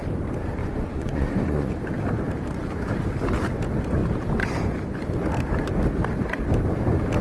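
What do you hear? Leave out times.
A steady low rumble of a vehicle on the move, with wind buffeting the microphone.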